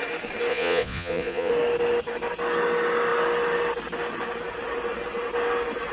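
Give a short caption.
Stick vacuum cleaner running steadily, a constant whine over a broad rushing hiss, as its floor head is passed over a cat's fur.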